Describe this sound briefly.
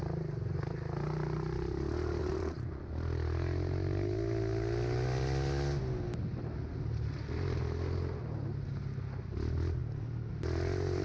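Pit bike engine running under load as it is ridden.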